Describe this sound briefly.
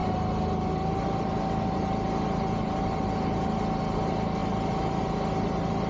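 Wilcraft amphibious vehicle's engine running steadily as it moves between open water and ice.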